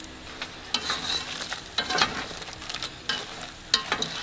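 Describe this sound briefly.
Shell-on pepper shrimp sizzling in a metal pot while a spatula stirs and scrapes them, with irregular sharp scrapes and knocks of the spatula against the pot.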